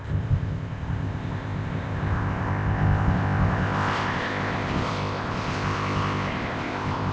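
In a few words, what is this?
road traffic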